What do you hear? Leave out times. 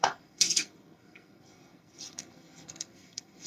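Steel spoon clinking and scraping against a stainless steel plate and a small tin while scooping and mixing damp potato starch.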